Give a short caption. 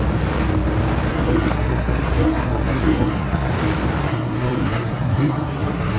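Wake of a World War II aircraft carrier, heard from the quarter-deck: continuous churning rush of water astern with a steady low hum beneath. The sound is dull, with no treble, as on an old 78 rpm disc recording.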